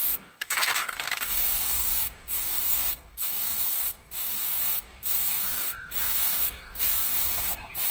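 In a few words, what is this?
spray can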